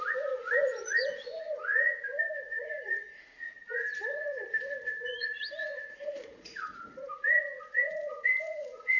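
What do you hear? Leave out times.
Bird calls imitated by whistling, several at once.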